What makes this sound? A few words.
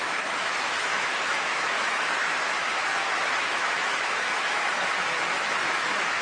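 audience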